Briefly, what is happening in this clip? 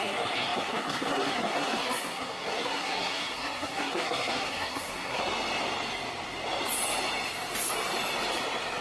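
A JR Freight container train's wagons (Koki container flatcars) rolling past at speed, their wheels clattering over the rail joints.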